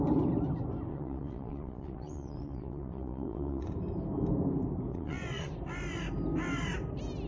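A large bird giving three harsh calls in quick succession, each about half a second long, then a shorter call, over a steady low rumble.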